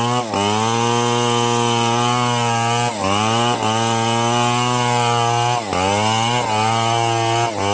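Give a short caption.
Stihl two-stroke chainsaw cutting through a felled log, its engine note dipping and recovering again and again as the chain bogs under load.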